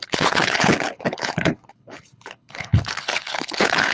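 Foil wrapper of a trading card pack crinkling as it is torn open and handled, in two spells with a short lull between, the louder one near the end.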